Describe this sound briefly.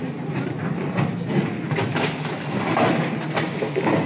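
JCB backhoe loader's diesel engine running under load while its bucket pushes and breaks rubble, with repeated clattering knocks of debris and metal.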